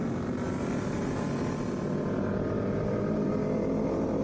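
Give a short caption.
Motorcycle engine running under way with heavy wind rumble.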